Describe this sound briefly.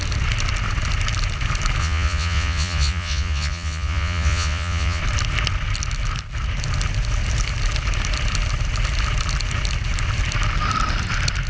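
Motorcycle riding at speed on a rain-soaked road: engine running steadily under a constant rush of wind and wet-tyre hiss.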